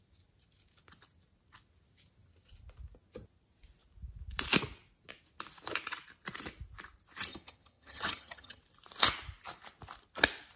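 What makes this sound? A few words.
plastic bag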